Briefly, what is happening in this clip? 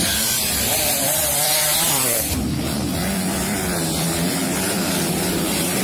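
Dirt bike engines revving hard, the pitch rising and falling with each throttle change through the corner.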